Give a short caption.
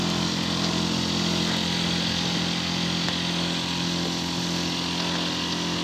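LG Smart Inverter heat pump outdoor unit running.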